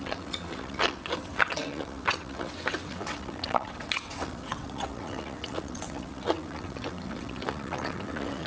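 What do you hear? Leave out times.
Close-miked biting and chewing of crispy Korean fried chicken, a run of short sharp crunches between quieter chewing.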